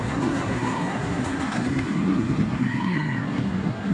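Storm Chaser's coaster train running along its RMC I-Box steel track on the wooden structure: a steady heavy rumble. Riders' voices rise and fall over it, about a second in and again about three seconds in.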